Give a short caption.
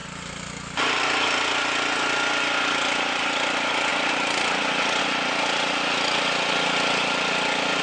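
Small tracked orchard carrier's engine running steadily.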